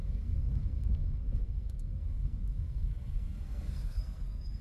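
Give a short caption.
Car on the move.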